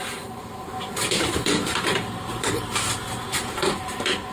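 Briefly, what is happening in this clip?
Hard plastic tool case's latches being flipped open and its lid handled and lifted off: a long series of sharp plastic clicks and clacks, some in quick clusters.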